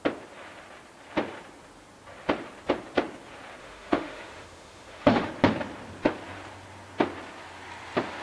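Aerial firework shells bursting: about a dozen sharp bangs at irregular intervals, several close together near the middle, each trailing off in a short echo.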